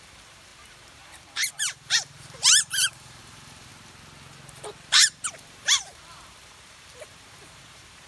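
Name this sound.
animal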